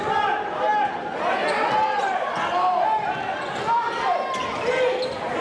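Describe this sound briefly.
Basketball being dribbled on a hardwood gym floor over steady crowd chatter.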